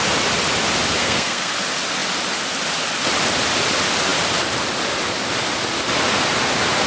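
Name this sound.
dam spillway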